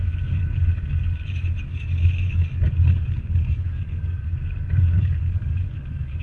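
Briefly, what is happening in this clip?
A Jeep driving on a trail: a steady low engine and drivetrain rumble, with a faint whine that wavers up and down in pitch.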